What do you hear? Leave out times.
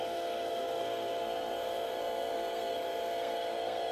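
DEWALT FLEXVOLT 60V cordless 2.5-gallon air compressor running steadily, building pressure in its tank.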